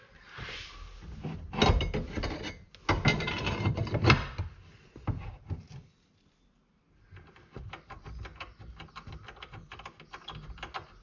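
A steel shifter bracket clunking and scraping against metal as it is worked into place in a car's transmission tunnel. After a short pause, a long run of rapid, light, even clicks follows, a ratchet wrench turning a bolt on the bracket.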